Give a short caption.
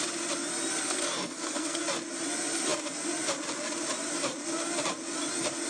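A few clicks and knocks.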